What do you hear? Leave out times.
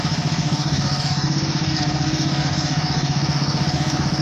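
HighTop HT10 mini excavator's small engine running steadily at a constant speed, a low hum with overtones.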